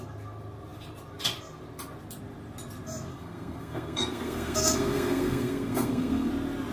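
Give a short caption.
Scattered knocks and clanks as a child's bicycle is handled, turned around and set down on a stone floor.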